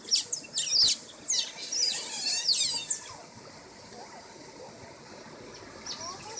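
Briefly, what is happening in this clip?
A group of Asian small-clawed otters squealing and chirping.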